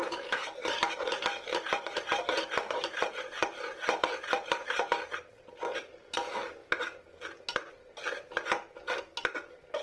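Metal spatula scraping and clinking against the inside of a pressure cooker as thick masala is stirred and fried. The strokes come fast and close together for the first half, then slower and more spaced out.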